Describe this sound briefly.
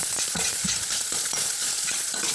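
Diced bacon sizzling steadily as it browns in a little oil in a stainless-steel saucepan, stirred with a spoon, with scattered short clicks and knocks of utensils.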